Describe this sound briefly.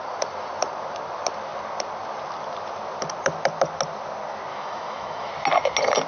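Aluminium moka pot parts clinking and knocking as the pot is assembled by hand.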